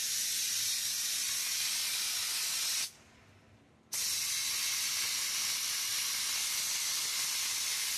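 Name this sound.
spray gun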